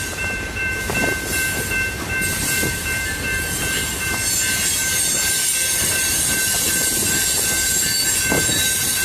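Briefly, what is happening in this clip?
Freight train rolling past close by, with wheels clacking over the rail joints.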